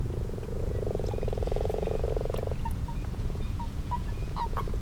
Malton, UK - frogs and toads ...
common frogs and toads in a garden pond ... xlr sass on tripod to zoom h5 ... time edited unattended extended recording ... background noise from a cistern filling up ..?